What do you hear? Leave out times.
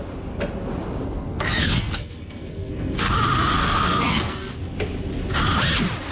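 FPV quadcopter's motors and propellers whining, with a pitch that slides up and down with the throttle.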